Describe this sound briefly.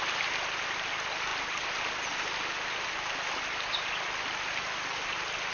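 Shallow river water running steadily, an even rushing hiss with no break.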